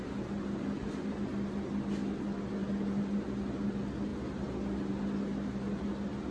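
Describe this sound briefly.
A steady mechanical hum with one constant low tone and a hiss beneath it, unchanging throughout.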